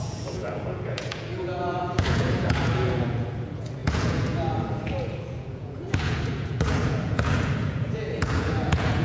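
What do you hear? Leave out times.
Basketballs bouncing on a hardwood gym floor at an irregular pace, sharp single thuds echoing in a large sports hall, with voices talking in the background.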